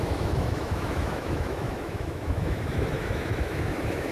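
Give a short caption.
Small waves breaking and washing up a sandy shore, with wind gusting on the microphone.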